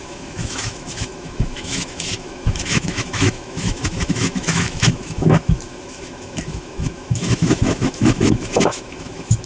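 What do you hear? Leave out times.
Kitchen knife cutting through a frozen head of white cabbage on a plastic cutting board.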